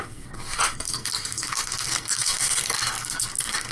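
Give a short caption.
Foil wrapper of a Chrome baseball card pack being torn open and crinkled by hand.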